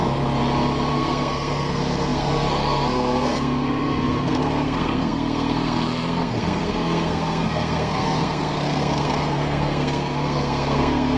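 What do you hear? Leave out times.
Honda FourTrax ATV engine under way.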